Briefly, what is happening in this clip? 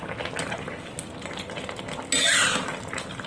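A metal spatula stirs chicken and bamboo shoots in an aluminium electric wok, scraping the pan.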